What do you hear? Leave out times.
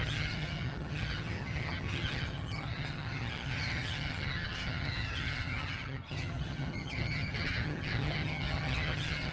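A flock of wild amazon parrots squawking and screeching, many harsh calls overlapping without pause.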